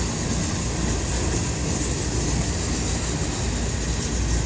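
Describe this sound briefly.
Freight train of covered hopper cars and tank cars rolling past: a steady, even rumble and rattle of steel wheels on the rails.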